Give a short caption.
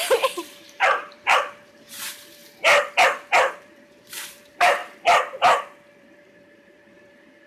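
Small dog barking.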